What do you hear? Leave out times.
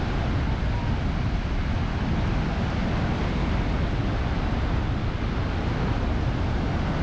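Surf washing onto a sandy beach, mixed with wind buffeting the microphone: a steady rushing noise, heaviest in the low end.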